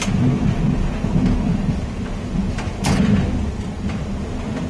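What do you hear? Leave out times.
Suburban commuter train running, heard from inside the driver's cab.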